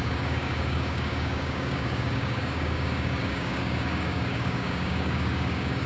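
Steady drone of a ship's running diesel generators and engine-room machinery: an even low hum with a hiss over it, unchanging throughout.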